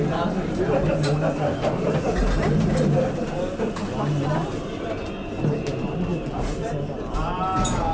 St. Gallen (CH), theatre canteen, soccer game
european soccer championship: germany vs. poland. recorded june 7, 2008. - project: "hasenbrot - a private sound diary"